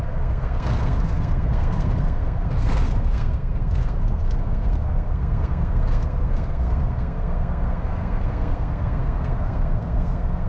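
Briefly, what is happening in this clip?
Steady low rumble of a car driving along a city street, mostly road and engine noise, with a few brief louder hisses.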